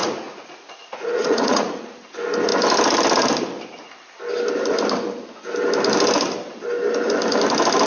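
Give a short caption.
A straw-hat sewing machine stitching plaited straw braid into a hat.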